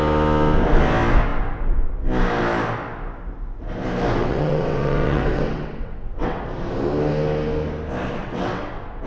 Sound effects > Other mechanisms, engines, machines
Hammer drills
The sounds of renovation in a large hangar Tascam DR100 Mk3 and Built-in UNI microphones I wasn't prepared for the recording and didn't have any windshields for the microphones, which is why there are some slight gusts of wind. I hadn't planned on recording, and I just happened to have the recorder with me.